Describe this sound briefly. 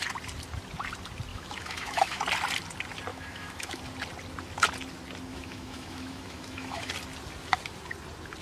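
Bare hands and feet squelching and splashing in shallow muddy water: irregular wet slaps, scoops and drips.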